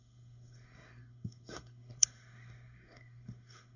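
A few faint, sharp taps of a fingertip on a phone touchscreen over a low steady hum, the clearest at the start and about two seconds in.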